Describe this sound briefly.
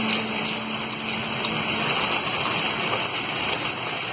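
Heavy rain pouring down as a steady, dense hiss.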